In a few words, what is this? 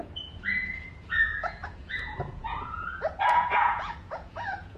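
puppy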